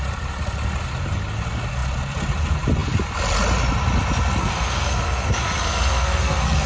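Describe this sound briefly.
New Holland 8340 tractor's factory-turbocharged six-cylinder diesel engine working under load while the tractor pushes soil with a front blade.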